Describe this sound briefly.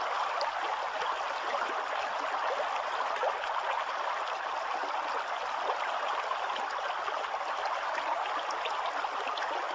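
Shallow stream flowing over a stony bed, a steady rush of running water.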